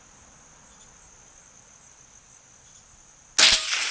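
Crickets chirring steadily, then about three and a half seconds in a single very, very loud shot from a Hatsan Flash .22 PCP air rifle firing a very light 3D-printed steel-core pellet. The report tails off over most of a second.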